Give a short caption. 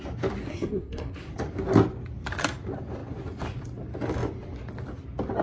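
Glass cosmetic jars and metal-capped bottles clicking and clattering as they are handled and set down one by one in a plastic tray and a gift case.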